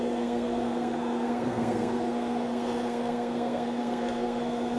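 Steady electrical hum from a TIG welding set: one buzzing tone with fainter overtones above it, unchanging throughout.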